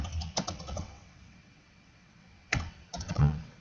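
Typing on a computer keyboard: a quick run of keystrokes for about the first second, then a pause and a few more clicks near the end.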